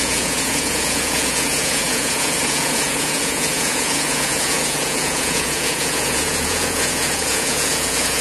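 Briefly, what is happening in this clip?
Wheel loader's diesel engine running loud and steady while it scoops and carries crushed stone, its low note rising and falling several times as it works.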